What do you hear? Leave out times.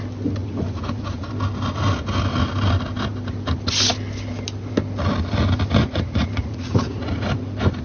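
Craft knife blade cutting through card in short, irregular scratching strokes, with the sheet shifting and rubbing on the table between cuts.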